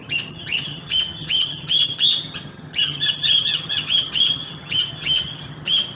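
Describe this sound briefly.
Squirrels chirping.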